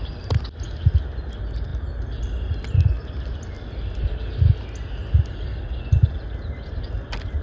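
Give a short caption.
A flock of small songbirds chirping and twittering on and off, over a steady low rumble, with several dull low thumps spread through.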